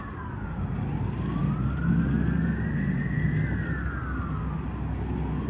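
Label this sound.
siren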